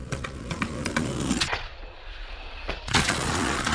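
Skateboard wheels rolling on rough concrete, with several sharp clacks of the board striking the ground. The sound dulls abruptly a little before halfway, then comes back bright with a loud clack.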